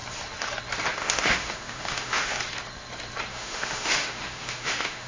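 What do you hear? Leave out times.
Blue tit scratching and rustling at the nest box: irregular clusters of scratchy clicks as its claws grip the wood and it shifts nest material, dying away shortly before it enters. A steady low hum runs underneath.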